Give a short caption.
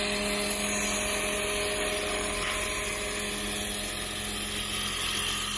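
Roban 800-size Airwolf scale RC helicopter in flight, its battery-powered drive and main rotor running with a steady whine of several held tones over the rotor's noise.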